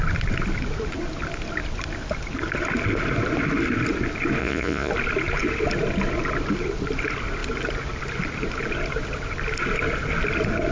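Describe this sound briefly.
Muffled underwater water noise picked up by a camera submerged over a coral reef.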